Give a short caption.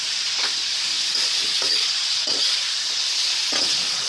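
Kangkong (water spinach) sautéing in a metal pan: a steady sizzle, while a metal spatula stirs and turns the stems with frequent short scrapes and clinks against the pan.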